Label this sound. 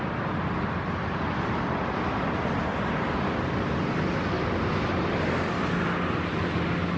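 rifle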